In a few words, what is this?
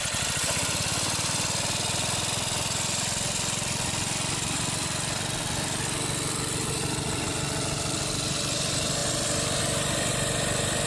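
air compressor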